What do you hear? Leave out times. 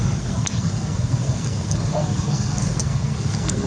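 Steady low outdoor rumble with a few scattered sharp clicks and some short, high, rising chirps.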